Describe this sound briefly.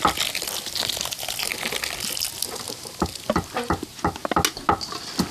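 Carbonated soda water poured onto raw shrimp in a steel bowl, fizzing and splashing. Hands stir and rub the shrimp in the foam.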